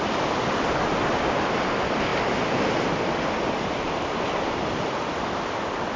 At the beach, Sound of the waves
Zoom H2n MS+XY
Hengchun Township, Pingtung County, Taiwan, April 2018